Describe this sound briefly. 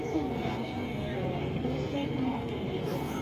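Inside a moving Lahore Orange Line metro carriage: a steady running rumble with a high electric whine that falls slowly in pitch, under children's squeals and voices.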